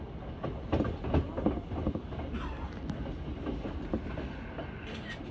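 Hankyu 7000-series electric train running, its wheels clattering over rail joints under a steady rumble, heard from inside the car. A cluster of louder clacks comes between about one and two seconds in.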